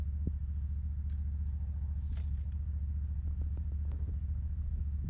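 A steady low rumble with a few faint, short clicks over it.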